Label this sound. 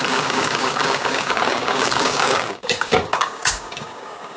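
salad spinner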